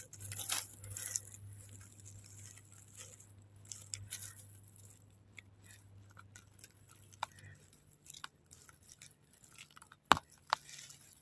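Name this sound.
leaves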